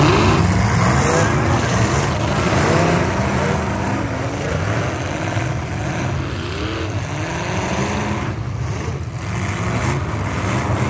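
Engines of full-size demolition derby cars running loud, revving up and down.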